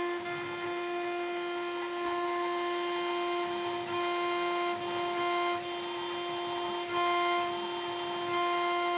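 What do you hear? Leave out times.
CNC router's 1.5 kW spindle whining at a steady pitch while its cutter engraves a spinning acrylic cylinder on the rotary axis.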